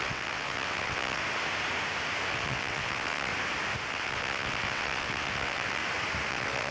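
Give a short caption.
Water pouring from the open spillway gates of a hydropower dam into the rocky river below: a loud, steady rush of falling and churning water.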